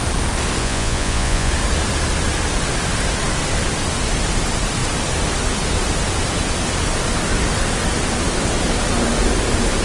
Ellend, Hangfarm, Magyarország - Meadow silence with bells of the surrounding villages
Pre-autumn silience evening with 7 o'clock bells of the village Ellend (400m) and then of the village Berkesd (3000m). We have dinner every day at 7pm, so this bell is also a sign of it.
(Bells are ringing also the next day 8am when someone from the village dies.)
This place is going to be a location for artificial soundscapes under the project name Hangfarm (soundfarm).